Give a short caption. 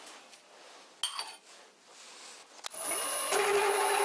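10 mm twist drill on a lathe drilling into a steel block over a pilot hole.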